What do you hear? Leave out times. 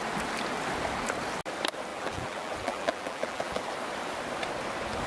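River water running steadily over rocks, with a few short low knocks from handling the wok.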